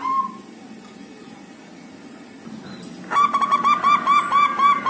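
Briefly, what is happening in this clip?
Zebra dove (perkutut) cooing in phrases of short, rapidly repeated rolling notes.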